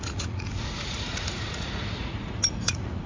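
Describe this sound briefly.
Thin steel brake pad clip being pushed and worked by hand into a disc brake caliper bracket.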